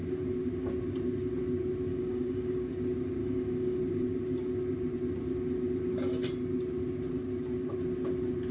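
Steady mechanical hum holding two or three fixed tones over a low rumble, with a brief metal clatter of the spatula in the wok about six seconds in.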